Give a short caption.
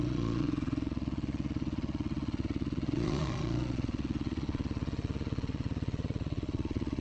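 Enduro dirt bike engine revving hard under load on a sandy hill climb, its pitch rising and falling over and over as the throttle is worked.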